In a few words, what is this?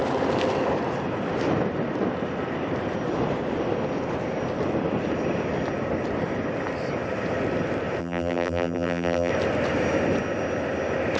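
truck engine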